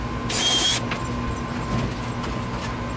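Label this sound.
drawer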